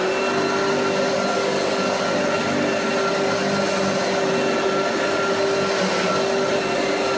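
1980 Hoover Junior U1036 upright vacuum cleaner running steadily as it is pushed over a rug, its motor and beater brush giving a constant hum with a steady whine on top.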